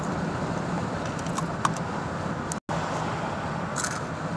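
Steady road and engine noise inside a van being driven, a low even rumble with a few faint clicks. The sound drops out for an instant a little under three seconds in.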